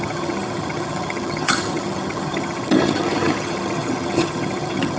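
Small clicks and taps of a precision screwdriver and tiny metal parts being handled on a phone display assembly. There is one click about one and a half seconds in, a louder sharp tap about three seconds in, and a few fainter ticks after.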